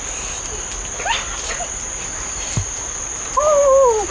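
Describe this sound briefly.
Steady high-pitched insect trill.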